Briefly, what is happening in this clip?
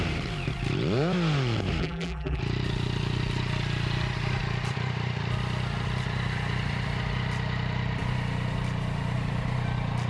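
Yamaha MT-09 SP's inline three-cylinder engine idling through an Akrapovic slip-on exhaust with its db-killer cut short above the disc.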